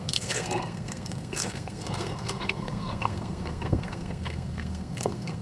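A person biting into and chewing a foil-wrapped burrito, heard as faint chewing with scattered small mouth clicks.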